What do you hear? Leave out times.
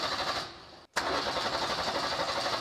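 Mercedes OM617 five-cylinder diesel being turned over on the starter with the injection lines cracked open at the pump, running in a steady, even chug.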